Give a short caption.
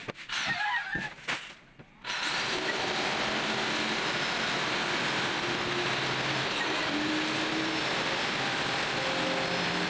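Corded INGCO jigsaw cutting through phenolic formwork plywood: a few knocks.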